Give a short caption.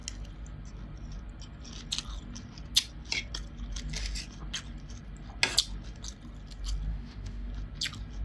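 Metal fork and spoon clinking and scraping against a plate of rice, in scattered irregular clicks.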